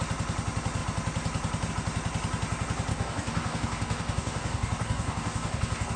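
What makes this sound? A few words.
tractor engine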